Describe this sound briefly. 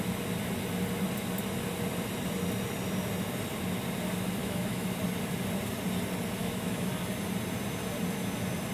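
Steady cabin noise of an airliner in flight, heard from inside the passenger cabin: an even rush of engines and airflow with a low hum.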